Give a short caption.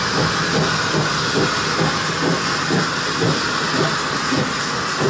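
NSWGR 59 class steam locomotive 5917 approaching and drawing past at close range.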